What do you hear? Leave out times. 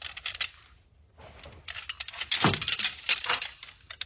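Camping gear being handled.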